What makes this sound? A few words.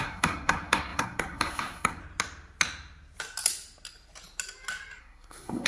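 hammer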